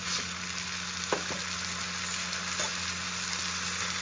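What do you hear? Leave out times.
Rehydrated seaweed hitting hot sesame oil in a pot and sizzling steadily as it is stir-fried, with occasional light taps of the stirring utensil.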